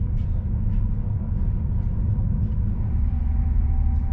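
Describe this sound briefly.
Electric passenger train running, heard from inside the carriage: a steady low rumble of the wheels and running gear with scattered light clicks.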